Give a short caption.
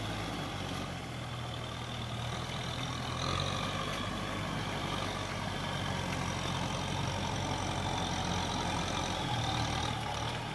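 Kubota M6040SU tractor's diesel engine running steadily as the tractor drives through paddy mud.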